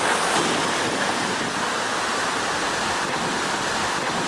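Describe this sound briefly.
Wind buffeting the microphone beside open water, a steady rushing noise.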